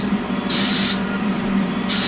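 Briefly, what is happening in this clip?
K40 CO2 laser cutter vector-cutting a Mylar stencil between sheets of wet paper.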